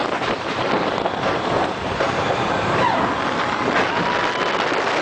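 Steel roller coaster train running on its track, heard from a rider's seat: a loud, steady rush of wind over the microphone mixed with the rumble of the wheels as the train crests and drops into a dive. A thin high tone bends down and then holds briefly about halfway through.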